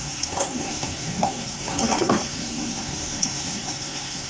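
Fried tofu cubes sizzling in hot oil with sautéed onion in a stainless steel pot, as the cubes are tipped in and stirred with a wooden spatula. The spatula and cubes knock against the pot a few times over the steady sizzle.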